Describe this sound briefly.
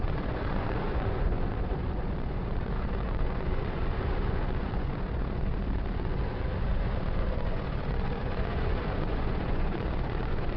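Steady low drone of a ship's machinery running.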